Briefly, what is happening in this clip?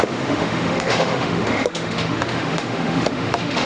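Restaurant kitchen at work: a steady low roar of burners and exhaust hood under frequent clinks and clatters of metal utensils and dishes.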